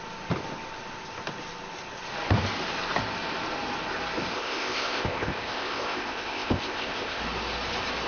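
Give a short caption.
Steady factory machinery hum with occasional hard knocks of earthenware pots being set down on their stacks.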